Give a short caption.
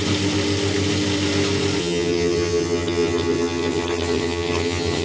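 Philips SL 202 front-loading washing machine running, heard at its motor and belt drive: a steady hum with a higher, even whine.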